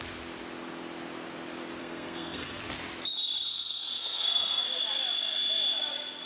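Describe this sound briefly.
A basketball bouncing on a hardwood gym floor, a few sharp knocks, with players' voices murmuring over a steady low hum.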